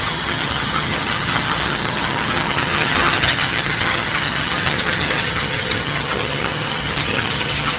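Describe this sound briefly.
Automatic plastic hanger clip assembly machine running: a steady dense clatter of many small rapid clicks over a low hum.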